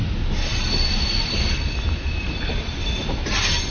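Passenger train running along the track, heard from inside the carriage at the window: a steady rumble of the wheels on the rails under a hissing rush, which briefly gets louder near the end.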